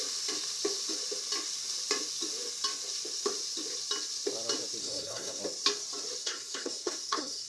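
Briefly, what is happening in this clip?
Ginger sizzling as it sautés in a stainless steel pot, with a metal spoon clicking and scraping against the pot as it is stirred. The sizzle slowly dies down.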